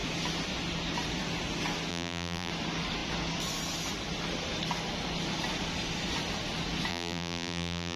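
Triangular corner-block drilling machine running: a steady hiss over a low, even hum, which cuts off abruptly near the end.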